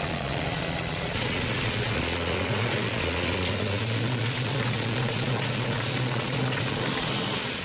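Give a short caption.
Tractor engines running, heard in several clips joined by abrupt cuts.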